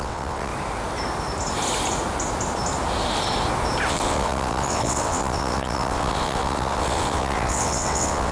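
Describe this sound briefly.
Outdoor ambience with a steady background hiss and small birds chirping in short high bursts at intervals.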